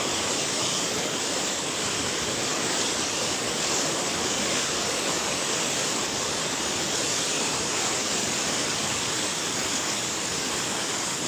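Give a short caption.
Water released through a dam's sluice gates rushing down a concrete outflow channel in white, foaming torrents: a loud, steady rush of water.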